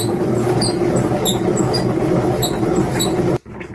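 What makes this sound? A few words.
salad spinner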